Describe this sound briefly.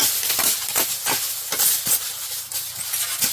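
Sharp, irregular cracks and knocks of a blade chopping at woody stalks such as bamboo, some coming in quick runs.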